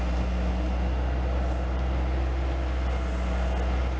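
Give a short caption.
Bobcat S185 skid-steer loader's diesel engine running steadily under load while it powers the hydraulics of a 911 backhoe attachment digging. The engine's note shifts a little as the hydraulics work, with a few sharp knocks.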